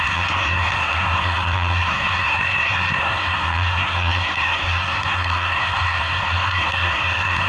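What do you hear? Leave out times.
Model passenger train with Alaska Railroad SD70MAC locomotives rolling past close by: a steady rush of small metal wheels running on the rails, over a constant low hum, with a few faint ticks.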